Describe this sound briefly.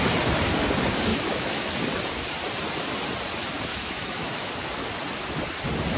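Ocean surf surging and breaking against shoreline rocks, foaming water washing steadily.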